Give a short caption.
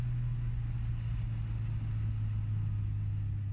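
Morris Mini's 1330 cc Cooper S A-series four-cylinder engine heard from inside the car, revving up through the gears with three sharp drops in pitch at the upshifts.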